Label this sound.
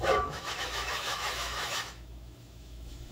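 frying pan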